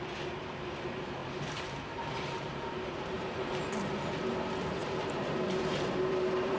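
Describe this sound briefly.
Vintage 600-volt electric railcar towing the unpowered ET 91 glass railcar past at low speed.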